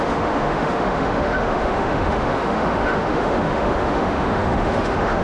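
Steady wind and river-current noise around a drifting boat. A few faint, very short high chirps sound about every second and a half.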